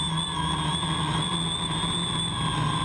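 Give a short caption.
Homebuilt drone's motors and propellers running in flight, heard from the onboard camera.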